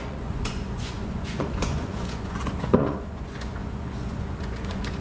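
Scattered knocks and clunks of hand tools and metal faucet parts being handled during a faucet removal, the loudest about two and a half seconds in, over a steady low hum.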